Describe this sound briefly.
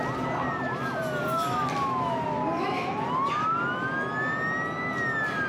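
Police car sirens wailing, two or more overlapping, each rising and falling slowly in pitch.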